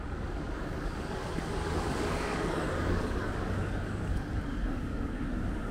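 Cars passing on a town street: tyre and engine noise rising and falling, the loudest pass near the end as a car goes by close.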